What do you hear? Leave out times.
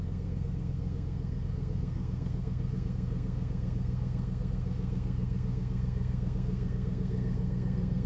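Chevrolet Tahoe's V8 engine idling steadily just after being started, heard from beneath the truck by the exhaust pipe. The pipe's hole has been patched with FiberFix heat wrap, and no leak is seen.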